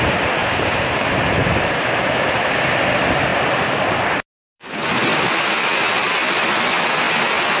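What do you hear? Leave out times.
Heavy rain falling steadily as a dense, even hiss.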